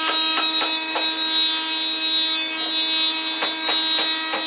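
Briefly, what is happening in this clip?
Woodworking machines working wood panels in turn: a conveyor-fed panel sander, a spindle moulder with a power feeder cutting a board, and a handheld belt sander. Each gives a steady motor whine under the rasp of wood being cut or sanded, with sharp clicks. The sound changes abruptly several times.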